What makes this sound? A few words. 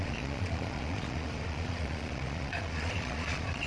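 spoon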